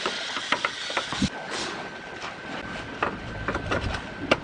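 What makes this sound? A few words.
roof tiles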